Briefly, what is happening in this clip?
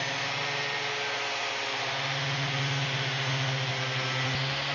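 Angle grinder with an abrasive cutoff wheel cutting through steel, its motor whine sagging briefly under load.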